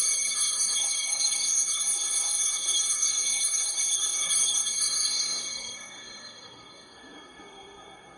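Altar bells (sanctus bells) rung at the elevation of the chalice after the consecration: a high, shimmering peal that starts suddenly, is shaken steadily for about six seconds, then rings away.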